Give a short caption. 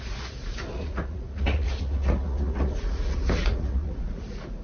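Clothing rustling and rubbing as a shirt is tucked into the waistband of knit trousers and smoothed down by hand.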